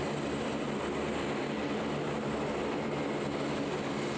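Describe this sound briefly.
Lockheed Martin HC-130J Combat King II's four Rolls-Royce AE 2100D3 turboprops running at taxi power as the aircraft taxis: a steady propeller drone with a thin, high turbine whine.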